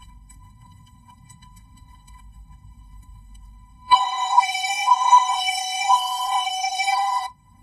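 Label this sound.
phone alarm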